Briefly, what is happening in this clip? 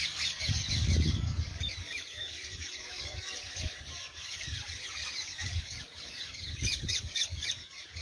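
Large flock of rose-ringed parakeets screeching in a dense, continuous chorus of overlapping shrill calls, broken by a few low thumps.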